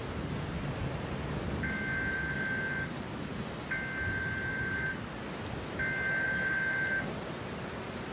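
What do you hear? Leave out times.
Emergency Alert System two-tone attention signal from a TV, beeping in five pulses over steady rain and low rumbles of thunder.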